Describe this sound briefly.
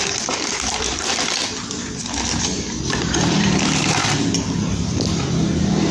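Clear plastic parts bags rustling and crinkling, with sharp clicks of hard plastic kit parts knocking together and against the cardboard box, in two busy spells.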